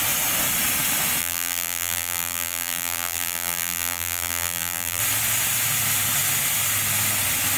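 Steady, loud hiss of compressed air through a pneumatic vacuum brake bleeder running continuously while it sucks power steering fluid out of the reservoir.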